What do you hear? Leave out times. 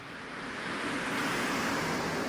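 Pass-by of two coupled electric locomotives, HŽ class 1141 no. 1141 043 leading, running with no wagons.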